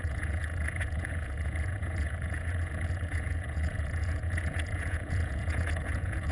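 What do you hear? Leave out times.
Steady low rumble of wind buffeting and tyre-on-asphalt road noise picked up by a GoPro camera on a moving bicycle.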